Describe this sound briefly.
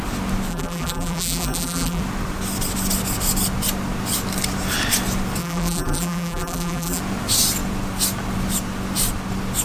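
Cotton pad with metal polish wiped down a steel knife blade, a run of short, irregular scratchy swishes. A steady low hum runs underneath.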